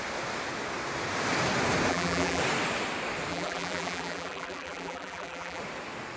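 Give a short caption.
Ocean waves surging into a sea cave.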